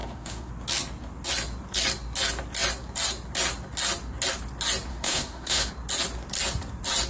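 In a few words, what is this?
ratchet screwdriver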